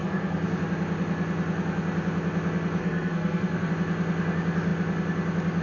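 Engine of a 1991 Camaro converted into a pickup (the El Camaro) idling steadily, with an even, rapid pulsing beat.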